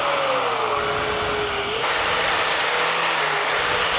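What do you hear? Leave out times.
Electric angle grinder with a flap disc grinding a steel power hammer die, taking the sharp edges off it. The motor runs steadily.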